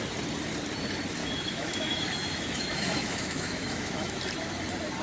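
Steady low outdoor rumble, with faint voices of people nearby, one heard briefly near the end.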